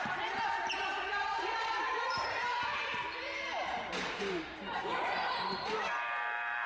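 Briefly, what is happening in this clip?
Basketball bouncing on a hardwood gym floor, with sneaker squeaks and players' voices.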